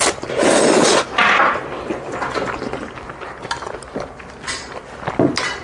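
A mouthful of spicy jjolmyeon noodles slurped in, loud for about a second with a shorter slurp right after. Near the end, a metal spoon and chopsticks clink a couple of times against a stainless noodle bowl.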